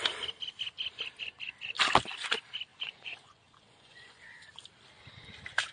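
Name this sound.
animal call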